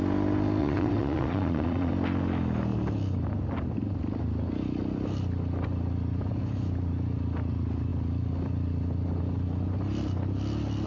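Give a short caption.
Trail motorcycle engine running under way on a dirt track, its pitch rising and falling several times with the throttle.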